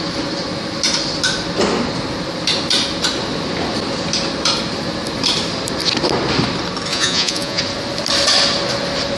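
Scattered small metallic clicks and light knocks, every second or so, as screws are tightened on a conveyor's slotted metal guide plate, over a steady faint hum.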